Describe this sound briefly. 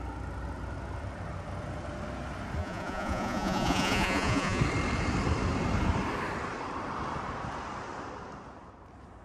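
A motor vehicle passing through a road tunnel.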